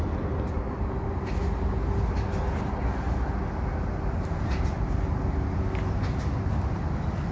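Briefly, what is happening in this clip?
Steady outdoor background noise with a low rumble and a faint steady hum, with scattered faint small ticks through it.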